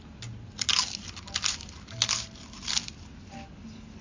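A person biting and chewing crisp food close to the microphone: four loud crunches, about one every two-thirds of a second.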